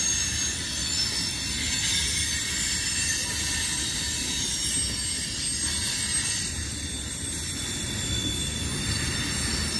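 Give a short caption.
CSX freight train of covered hopper cars rolling past, its steel wheels screeching on the rails in several high, steady tones over a constant low rumble of wheels on track.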